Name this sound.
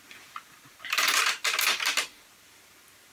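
clicking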